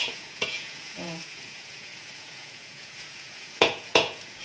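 Instant fried noodles sizzling in a metal wok as a metal spatula stirs them, frying them until dry. The spatula scrapes and knocks against the wok, with two sharp knocks near the end.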